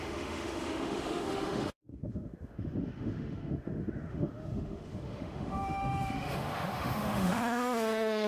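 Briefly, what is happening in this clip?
Turbocharged four-cylinder World Rally Car engines at high revs as cars approach and pass on a gravel stage. Each engine note swells as the car nears, steps in pitch at gear changes and climbs again under acceleration.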